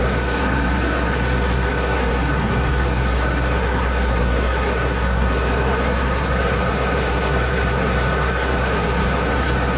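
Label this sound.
generator engine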